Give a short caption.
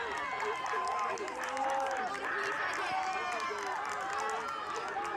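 Many overlapping voices of players and spectators talking and calling out along a football sideline, with scattered sharp claps and clacks.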